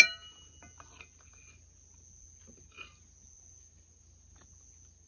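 One sharp clink of tableware just after the start, ringing briefly, then a few soft clicks of a spoon on dishes, over the steady high chirring of crickets.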